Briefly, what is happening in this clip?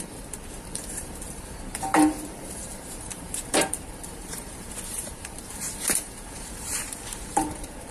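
Wood fire crackling in a metal mangal.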